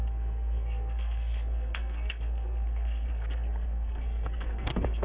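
A plastic tarpaulin sheet rustling as it is spread out, with a few sharp clicks from a metal tape measure being handled, over a steady low hum.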